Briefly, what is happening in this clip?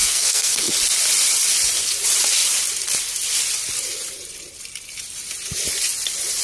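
Tall grass rustling and crackling as someone pushes through it on foot, blades brushing close to the microphone and dry matted grass crunching underfoot.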